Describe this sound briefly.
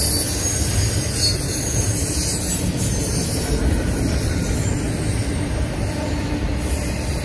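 Intermodal freight train of double-stack container well cars rolling past, a steady rumble of steel wheels on the rails.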